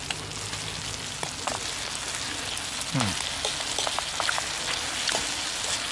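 A chicken stir-fry sizzling in a metal pan, with a fork clicking and scraping against the pan as it is stirred. A brief low falling sound comes about three seconds in.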